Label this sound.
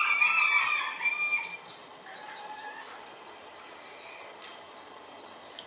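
rooster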